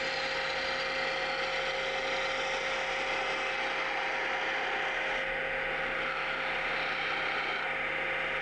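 Wood spindle turning on a Oneway lathe and being cut with a detail gouge: a steady cutting hiss over the lathe's motor hum, the hiss losing some of its brightness about five seconds in and again near the end.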